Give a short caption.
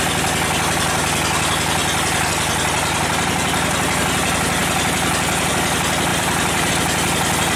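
Sawmill band saw running steadily as its blade cuts lengthwise through a large mahogany log, over the even hum of the saw's drive.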